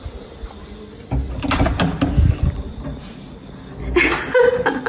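A wooden door being opened, with its handle and latch clicking and the door moving, about one and a half seconds in. A short vocal cry from someone in the room comes about four seconds in.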